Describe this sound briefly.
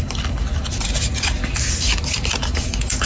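Trading cards being handled: faint, scattered clicks and light rubbing as cards are slid and flicked against each other.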